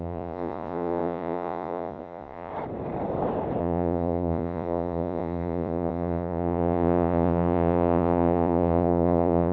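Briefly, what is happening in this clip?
Wind rushing over the microphone of a skier's camera while skiing downhill, mixed with skis sliding over packed snow.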